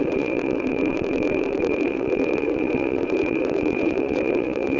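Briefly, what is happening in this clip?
NOAA-18 weather satellite's APT image signal received on 137.9125 MHz and played as radio audio: a steady high tone pulsing regularly, under loud static hiss.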